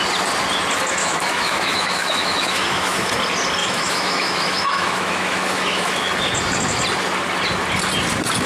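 Birds chirping over a steady outdoor hiss, with a few sharp clicks and knocks as a bicycle is unlocked and taken from a bike rack, the loudest about halfway through and near the end.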